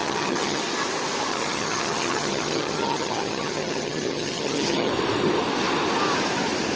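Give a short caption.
Sea surf washing onto a sandy beach.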